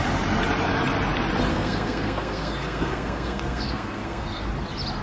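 A motor vehicle's engine running nearby: a low, steady rumble that eases off after about four seconds. Short, faint high chirps sound over it in the second half.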